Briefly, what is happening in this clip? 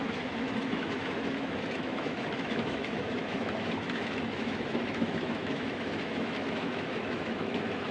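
Model railway trains running on the layout's track: a steady running noise with many light clicks of wheels passing over rail joints and points.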